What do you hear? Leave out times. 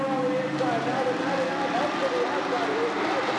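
A pack of race trucks running laps on a short oval, many engines overlapping at once. Their pitch rises and falls as the trucks sweep through the turns and down the straights, in two fuller swells as the pack goes by.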